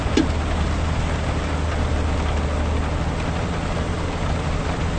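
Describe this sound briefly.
Car cabin road noise on a wet highway.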